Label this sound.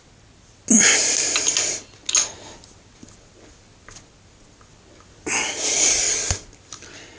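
breathing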